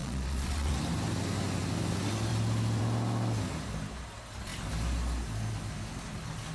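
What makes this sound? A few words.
RC engine sound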